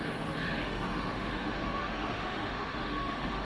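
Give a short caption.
Jeep Wrangler JL driving slowly over a rough dirt trail: steady engine, drivetrain and tyre noise.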